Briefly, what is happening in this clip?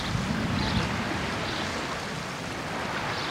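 Wind on the microphone.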